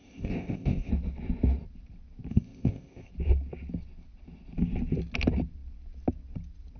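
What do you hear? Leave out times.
Branches and scrub brushing and scraping against a body-worn camera and clothing while walking through dense heath, with scattered footsteps and sharp cracks of twigs.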